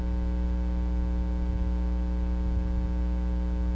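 Steady electrical mains hum with a faint hiss underneath, an even buzz of many evenly spaced tones that stays unchanged throughout.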